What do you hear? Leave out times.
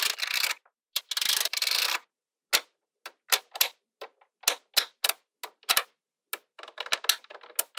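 Small magnetic balls clicking and clattering together as rows are snapped onto a sheet of balls by hand.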